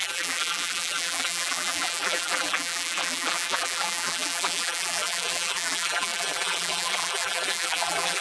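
A stream of water pouring and splashing into an aluminium bowl of cut fish pieces, with sloshing and clatter as hands turn the pieces to wash them.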